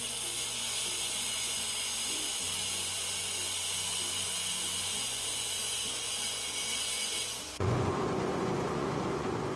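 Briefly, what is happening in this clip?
Handheld electric tile cutter with a diamond blade cutting a tile. It starts with a rising whine as the blade spins up.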